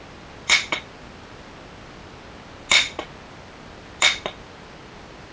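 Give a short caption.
Knapping blows on a piece of Rainy Buttes stone.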